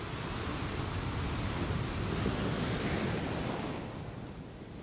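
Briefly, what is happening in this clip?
Mountain stream rushing and splashing over boulders in a small cascade, with wind buffeting the microphone.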